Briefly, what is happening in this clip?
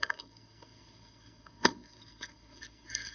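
Small plastic containers and lids handled by hand while clay sprinkles and glitter go into a bowl of slime: scattered sharp clicks and short rustles.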